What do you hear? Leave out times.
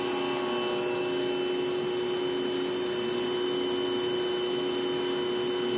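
Hurco VM1 CNC vertical machining center running a program with its spindle at about 4,100 rpm and the axes moving, cutting air with no load: a steady whine made of several held tones over a whir.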